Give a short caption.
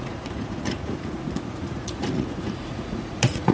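Plastic parts of a small 3D-printed RC car chassis and its diecast body clicking and knocking as they are handled and fitted together. There are a handful of short sharp clicks.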